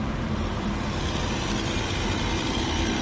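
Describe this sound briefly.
Large diesel engine running steadily.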